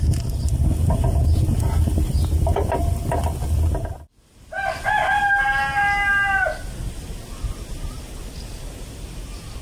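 A rooster crowing once, one call of about two seconds, starting about four and a half seconds in just after an abrupt cut to silence. Before the cut, a low rumble with scattered crackles from a pan of bread frying over a wood fire.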